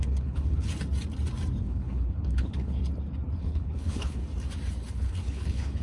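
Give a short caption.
A man chewing a mouthful of taco, with short wet mouth clicks and crackles, over a steady low rumble inside a parked vehicle's cabin.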